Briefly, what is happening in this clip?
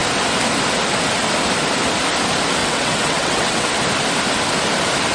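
Waterfall: a steady, unbroken rush of crashing water, mostly high hiss with little low rumble.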